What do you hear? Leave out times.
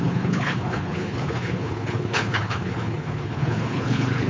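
A small engine running steadily in the background, with a few sharp clicks of tools handled against metal.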